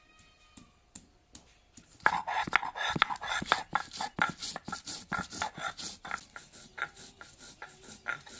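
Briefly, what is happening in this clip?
A stone roller rubbed back and forth on a flat grinding slab (sil-nora), grinding ginger and cumin into a wet paste.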